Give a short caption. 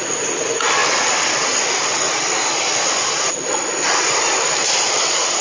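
Outdoor forest ambience: a steady high-pitched insect drone over a soft hiss, with a few faint clicks.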